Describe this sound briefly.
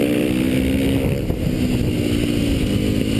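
Onboard sound of a KTM motorcycle engine ridden hard on track: the revs climb and fall again and again through the gears and corners, over steady wind rush on the microphone.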